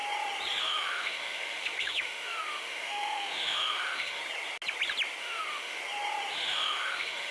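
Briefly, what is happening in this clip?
Recorded birdsong played on a loop.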